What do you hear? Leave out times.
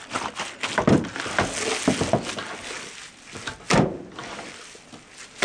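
Hands kneading, squeezing and slapping minced meat mixed with diced fat in an enamel basin: irregular wet squelching and slapping.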